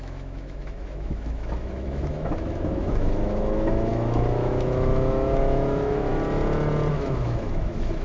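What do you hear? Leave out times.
Honda Fit hybrid (i-DCD) 1.5-litre four-cylinder engine, heard from inside the cabin, pulling away from a standstill in its very low first gear.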